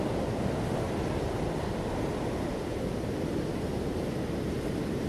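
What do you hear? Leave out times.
A steady low rushing noise with no distinct events.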